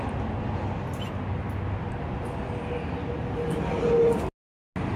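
Steady low rumble of outdoor street traffic and vehicle engines. It cuts out abruptly for about half a second near the end, then resumes.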